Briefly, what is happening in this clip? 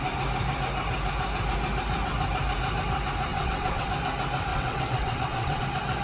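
Clarke diesel fire pump engine cranking steadily on its starter without catching, with a steady whine over the rumble. This is one automatic crank attempt by the pump controller during a fail-to-start test.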